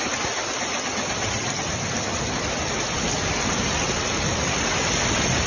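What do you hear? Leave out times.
Floodwater rushing through the street with heavy rain, a steady wash of water noise.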